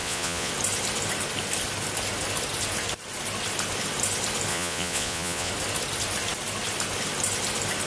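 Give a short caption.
Steady hiss of heavy rain with fine pattering ticks.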